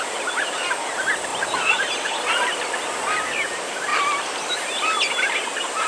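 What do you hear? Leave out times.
White-backed vultures calling: many short, high squeals and chatters, irregular and overlapping, over a steady background hiss.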